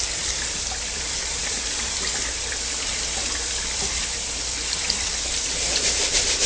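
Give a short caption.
Cold tap water running through rice in a fine-mesh strainer and splashing into a stainless steel sink, the rice being rinsed of its starch until the water runs clear.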